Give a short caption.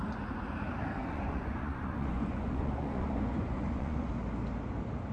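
Bentley Continental GT engine running at low speed in city traffic, heard within a steady low rumble of road traffic noise.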